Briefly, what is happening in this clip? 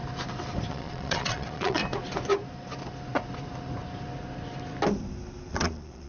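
Scattered metal knocks and clanks from hands working a cooling tower's sheet-metal fan shroud and fan blade, over a steady mechanical hum.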